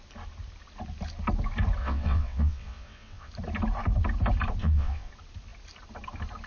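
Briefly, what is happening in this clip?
Kayak paddling: irregular bursts of paddle splashes and water washing against the hull, with low rumbling thumps.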